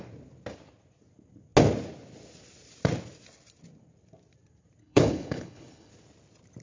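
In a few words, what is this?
fireworks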